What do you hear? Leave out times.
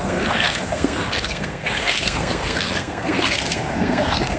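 Shallow water lapping and trickling, with frequent small irregular splashes, and wind rumbling on the microphone.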